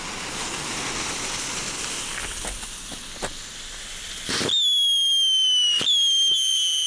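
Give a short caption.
Scream Mini whistling ground fireworks, lit together.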